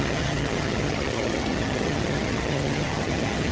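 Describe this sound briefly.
Steady rush of white water pouring over rock in a forest stream below a waterfall.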